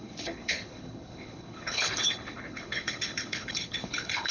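Eggs being beaten by hand in a glass bowl, the utensil clinking rapidly against the glass from about two seconds in, after a couple of light taps near the start.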